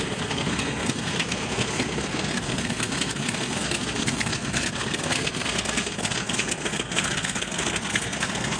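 Piston engines of a World War II twin-engine bomber running at low power as it taxis past. A steady, rough, low engine drone throughout.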